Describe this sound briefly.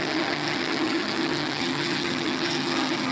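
Several racing kart engines running at speed as the karts lap the circuit, a continuous drone.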